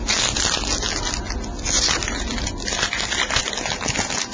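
A 2008 Stadium Club baseball card pack's wrapper being torn open and crinkled: a dense crackling with several sharper snaps spread through it.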